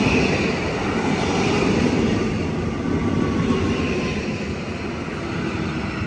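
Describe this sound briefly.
EN57AP electric multiple unit running past along the platform.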